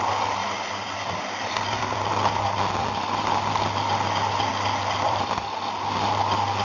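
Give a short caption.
Hornby OO-gauge Class 153 model train running along its track, its motor whirring and its wheels rolling on the rails, heard close up from a mini camera riding on board.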